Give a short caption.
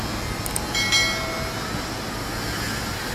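The Nissan diesel engine of a 1997 Kato 25-ton truck crane running steadily with a low hum.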